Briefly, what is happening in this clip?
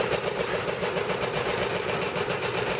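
Hydraulic breaker on a CAT wheeled excavator hammering up the concrete of a streetcar track bed: a continuous rapid pounding over the excavator's diesel engine.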